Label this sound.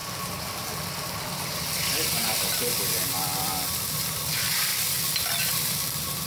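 wok sizzling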